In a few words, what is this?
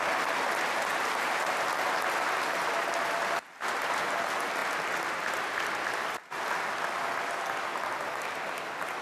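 applause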